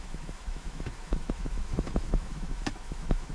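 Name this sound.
handling noise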